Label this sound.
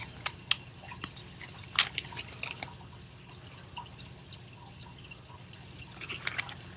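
paper card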